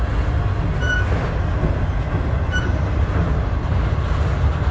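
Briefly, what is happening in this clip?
Loaded freight flatcars rolling past at close range: a steady heavy rumble of steel wheels on rail, with faint clicks over the rail joints.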